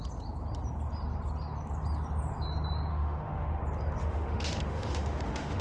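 Small birds chirping, a run of short high chirps in the first half, over a low steady rumble. Footsteps crunch through dry leaves and grass from past the middle.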